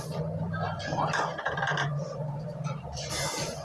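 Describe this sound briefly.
Dry split lentils (toor and masoor dal) poured into a glass bowl.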